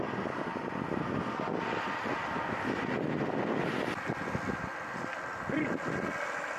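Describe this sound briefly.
A flock of sheep moving over snow: a steady, dense shuffle of many hooves.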